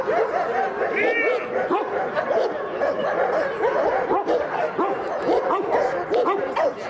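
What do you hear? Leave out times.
A dog barking repeatedly, with people's voices talking throughout.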